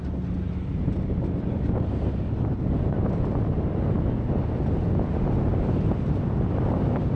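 Off-road vehicle driving along a dirt trail, its engine and tyre noise buried under heavy wind buffeting on the microphone.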